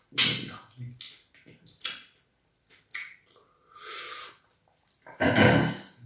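Close-miked mouth sounds of a man eating fufu and light soup with his fingers: wet smacking and sucking of soup off the fingers, in separate short bursts. The loudest comes near the end, with some voice in it.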